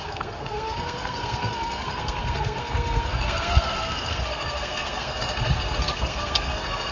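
Small electric RC crawler's motor and gears whining as it drives, the whine stepping up in pitch about halfway through as it speeds up, over an uneven rumble from the towed camera trailer bumping along the ground.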